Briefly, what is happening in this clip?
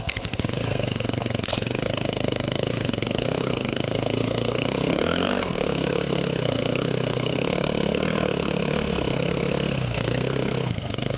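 KTM 450 dirt bike's single-cylinder four-stroke engine running under constantly changing throttle, its pitch rising and falling again and again as the bike rides a rough trail. Short knocks and clatter from the bike bouncing over the ground are mixed in, all heard from the bike's rear fender.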